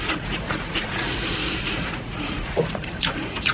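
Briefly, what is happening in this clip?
Close-up chewing and biting of crisp flatbread pizza, with irregular crunches and wet mouth clicks.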